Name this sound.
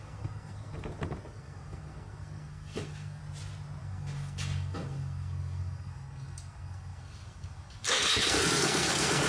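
motorcycle engine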